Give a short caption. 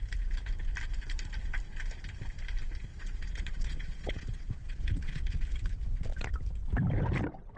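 Underwater sound picked up by a camera beneath the surface: a steady hiss full of fine crackling clicks.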